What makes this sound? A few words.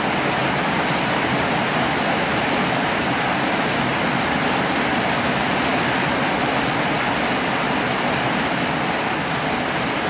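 rain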